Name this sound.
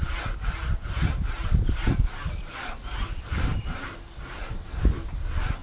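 handsaw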